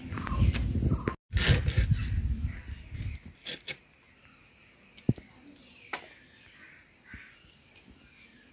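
Fish being cut by hand: a stretch of rumbling handling noise with clicks for the first three and a half seconds, then a few isolated sharp clicks.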